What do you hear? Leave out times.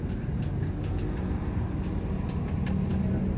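Steady low rumble of an engine running.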